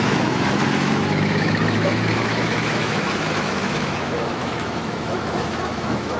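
Motor vehicle engine running, its low note fading away about one and a half seconds in. A steady rushing noise carries on after it.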